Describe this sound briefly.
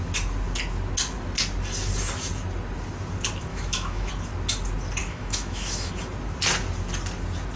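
Close-miked chewing and crunching of crispy fried chicken, many short sharp crackles coming irregularly, over a low steady hum.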